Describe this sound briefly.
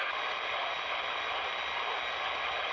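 RadioShack 12-587 portable radio sweeping the AM band as a ghost box: steady static hiss broken by brief chopped fragments of broadcast voices as it skips from station to station.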